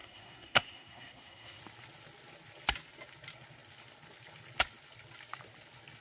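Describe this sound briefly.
Steady low background rumble.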